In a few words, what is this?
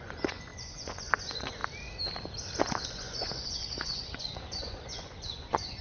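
footsteps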